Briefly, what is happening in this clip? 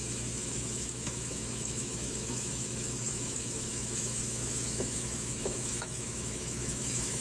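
Chicken pieces sizzling steadily in hot oil in a nonstick pan as they brown, with ginger, garlic and onion. A spatula stirs them now and then, giving a few light ticks.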